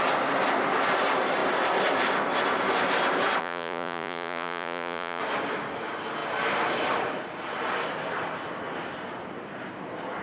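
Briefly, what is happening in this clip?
Twin-engine jet airliner climbing out overhead after takeoff.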